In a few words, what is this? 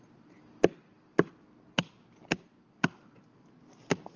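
hammer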